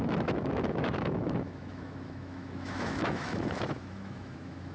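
Two-cylinder 24 hp MRS-24 outboard mud motor (surface drive) running, pushing the boat along; it gets quieter about one and a half seconds in, with a short burst of hissing noise near the middle.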